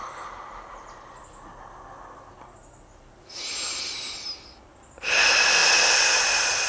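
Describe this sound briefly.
A woman breathing slowly and deeply and audibly during a core exercise.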